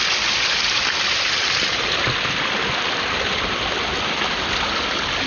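Small mountain spring trickling and splashing down a mossy rock face and into cupped hands, a steady rush of running water that turns a little duller about two seconds in.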